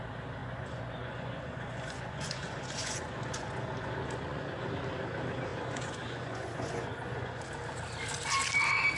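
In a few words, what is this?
ambience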